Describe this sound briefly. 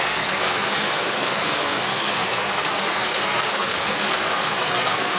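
Steady, fairly heavy rain falling on a stream pool, an even hiss of drops on the water, with the rush of the stream running over rocks beneath it.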